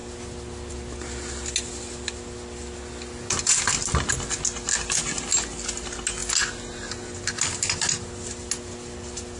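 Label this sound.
carburetor parts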